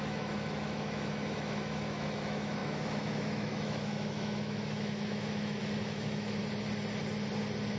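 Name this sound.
diesel generator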